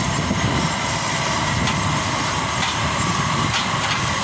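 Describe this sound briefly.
Maxxi Bimo 102 crawler combine harvester's diesel engine running steadily under load as the machine crawls on its tracks up loading ramps onto a truck bed.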